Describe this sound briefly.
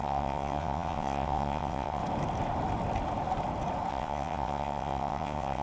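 Bicycle riding along a smooth asphalt cycle path, heard from a camera mounted on the bike: steady wind noise on the microphone and road rumble, with a constant mid-pitched hum over it.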